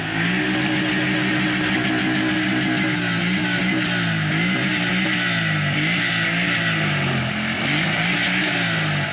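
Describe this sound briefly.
Quad bike (ATV) engine revving up and down repeatedly as it drives through a muddy water hole, the pitch rising and falling several times with each throttle blip.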